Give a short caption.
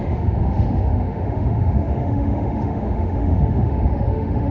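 Taipei Metro Circular Line EMU101 metro train running, heard from inside the front car: a steady rumble of wheels and running gear.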